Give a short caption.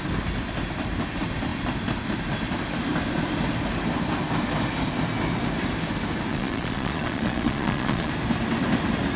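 Freight cars of a mixed freight train rolling past.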